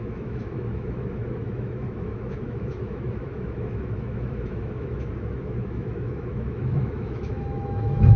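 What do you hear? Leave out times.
Kawasaki R160B subway train with Siemens propulsion running through the tunnel.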